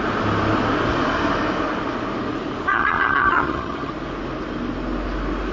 Chickerell Town wakes up
rec 8am sun 5.6.11